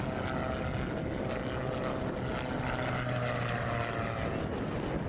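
Gyroplane's engine and pusher propeller giving a steady drone during an aerobatic display, its pitch wavering slightly as the aircraft manoeuvres.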